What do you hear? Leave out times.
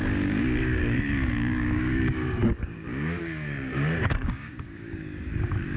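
Honda CRF250F four-stroke single-cylinder engine being ridden hard on a motocross track. The revs climb and fall over and over through the gears.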